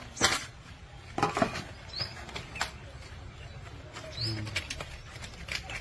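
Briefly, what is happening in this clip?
Stiff palm fronds rustling and swishing as they are handled and gathered into a bundle.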